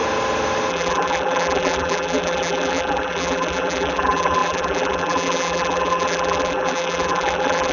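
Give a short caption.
2002 Mercury Sable wagon's V6 engine running steadily at medium rpm, heard up close at the engine.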